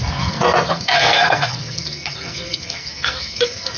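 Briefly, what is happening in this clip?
Hand dishwashing: irregular clatter and knocks of metal pots, a metal wok and plastic containers being handled and scrubbed with a soapy sponge at a sink.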